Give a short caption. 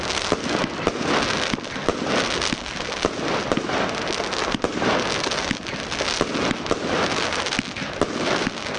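Fireworks going off in a rapid, unbroken run.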